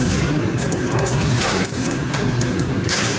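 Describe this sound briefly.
Moringa drumstick pods being cut into short pieces with a small blade: scattered sharp snaps and clicks over a steady hum.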